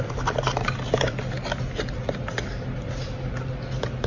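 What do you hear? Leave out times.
Scattered light clicks, taps and rustles of hands handling small items on a tabletop, over a low steady hum.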